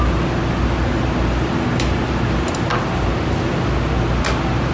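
Steady low machine hum of room ventilation, with three light, sharp clicks from handling knife and meat at the work table, about two, three and four and a half seconds in.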